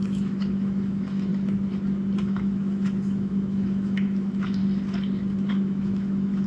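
A person chewing a fried, breaded game-bird nugget, with faint irregular mouth clicks, over a steady low hum.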